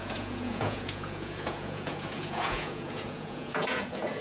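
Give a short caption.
Metal clatter of an oven door and wire rack as a rack of grilled chicken legs is pulled out of a gas cooker's oven and set on the hob, with a few sharp knocks and stretches of sizzling from the hot chicken.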